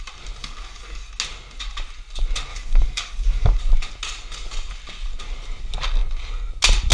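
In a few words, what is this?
paintball marker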